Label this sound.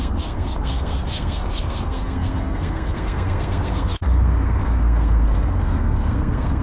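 hand sanding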